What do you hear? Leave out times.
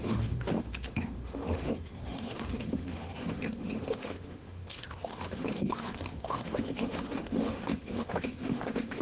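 Close-miked wet chewing, biting and mouth smacking of someone eating boiled potato and corn on the cob in curry sauce.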